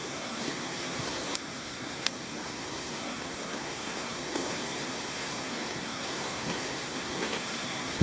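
Beef short ribs sizzling in a foil-lined dish over heat: a steady hiss with a few sharp pops, and some low rumbling near the end.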